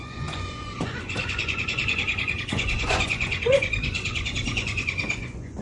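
Galahs (pink-and-grey cockatoos) calling, a few short calls and then one harsh, rasping screech lasting about four seconds that stops near the end.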